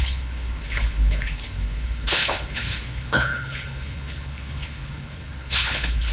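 Seasoned raw chicken thighs being handled and laid on a foil-lined baking tray: soft wet squishing, with short rustles about two and a half seconds in and again near the end. A steady low hum runs underneath.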